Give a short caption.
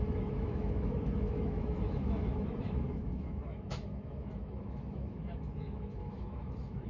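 Cabin noise of a Bombardier Electrostar Class 387 electric multiple unit running at line speed: a steady low rumble of wheels on rail and body vibration.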